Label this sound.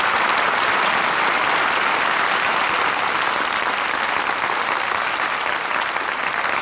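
audience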